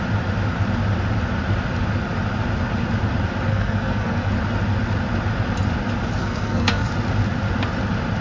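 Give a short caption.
Egg-soaked sandwich sizzling steadily in a nonstick frying pan over a constant low hum, with a few sharp clicks.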